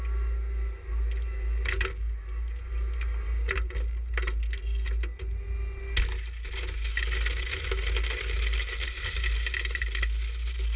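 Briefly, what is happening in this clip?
Snow crunching and scraping against a tractor-mounted snow pusher as it is pushed through deep snow, a dense crackling hiss. Under it the John Deere 1026R's diesel engine runs steadily with a low rumble and hum.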